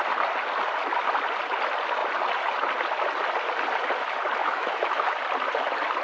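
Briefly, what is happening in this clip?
Shallow rocky stream flowing and babbling over stones, a steady, even water sound throughout.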